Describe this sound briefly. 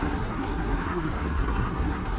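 Steady rumble of wind buffeting the microphone and tyres rolling along the path during a ride, strongest in the deep low end.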